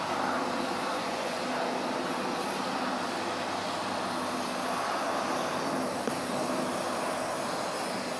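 Steady mechanical hiss and hum of self-service car wash equipment, a high-pressure washer pump and water spray, with a sharp click about five and a half seconds in and another near the end.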